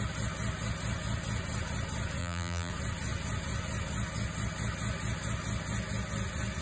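Bridgeported Mazda 12A rotary engine idling on its modified Nikki carburettor, with a quick, even pulsing beat, while it warms up to operating temperature.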